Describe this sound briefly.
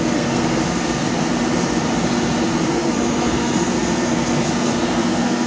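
Steady machinery hum with two low tones over an even hiss, unchanging throughout.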